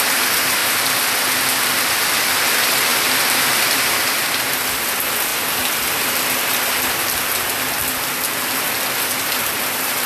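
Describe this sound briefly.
Heavy rain falling steadily on ground and puddles: a dense, even hiss with a few sharper drop hits.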